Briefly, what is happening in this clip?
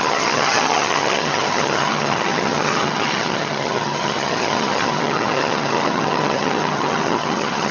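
Freight train of container flat wagons loaded with tank containers rolling past at speed: a steady rush of steel wheels on rail.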